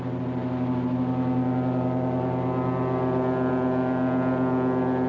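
Tugboat horn sounding one long, steady blast that grows a little louder after about a second.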